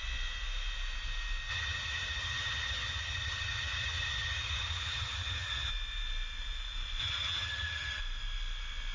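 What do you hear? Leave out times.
North American F-100 Super Sabre's Pratt & Whitney J57 turbojet running with a loud high whine over a low rumble. The whine holds steady.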